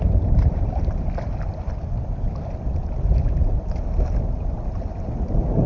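Wind buffeting the microphone in a heavy rumble, with small waves lapping against shoreline rocks.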